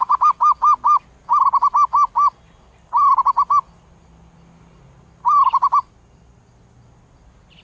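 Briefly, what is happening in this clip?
Zebra dove calling.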